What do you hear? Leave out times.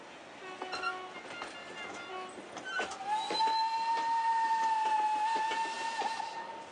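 Steam train's carriages rolling past, wheels clicking steadily over the rail joints.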